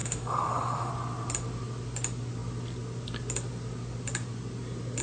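Scattered light metallic clicks as needle-nose pliers handle a small valve part on the paint pump's metal outlet flange, over a steady low hum.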